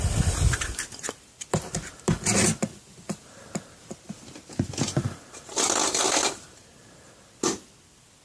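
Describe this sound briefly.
Plastic surprise eggs being pulled apart and snapped open, and small plastic toys handled over a bin of eggs: scattered clicks, scrapes and short rustles.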